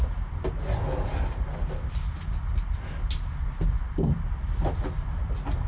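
Gloved hands handling a sealed cardboard card box: light rubbing and scattered taps, with one dull knock about three and a half seconds in as the box meets the table, over a low steady hum.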